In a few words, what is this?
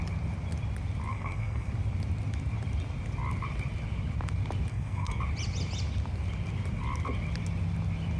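frog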